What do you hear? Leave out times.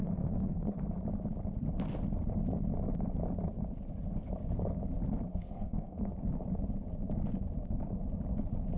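Mountain bike descending a rough dirt trail, heard from a handlebar-mounted camera: a continuous rattle and clatter of the bike and its mount over the bumpy ground, with tyre noise on dirt. A steady high-pitched whine sits above it.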